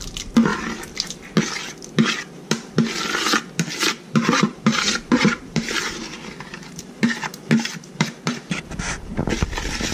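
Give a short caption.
Metal spoon scraping leftover marinade out of a bowl into a frying pan: a long run of short scrapes and taps of the spoon against the bowl.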